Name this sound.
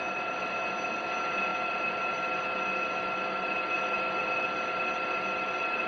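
metal lathe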